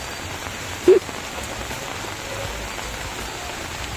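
Steady rain falling on a street and railway track, with one short, loud pitched sound about a second in.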